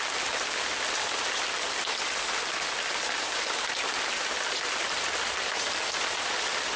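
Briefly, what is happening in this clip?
Steady rain falling, an even hiss with an occasional sharp tick of a single drop landing close by.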